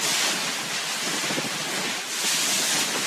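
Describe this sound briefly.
Wind and heavy rain on a tent's fabric, heard from inside the tent.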